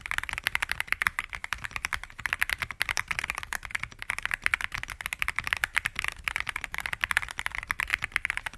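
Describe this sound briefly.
Modded Akko ACR Pro Alice Plus mechanical keyboard (polycarbonate plate, stock Akko CS Crystal linear switches, Milk Cover cherry-profile PBT keycaps) typed on quickly and steadily.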